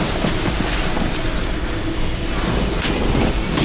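Hands gripping and working a bare foot and ankle during a chiropractic extremity adjustment, with two short sharp clicks close together about three seconds in.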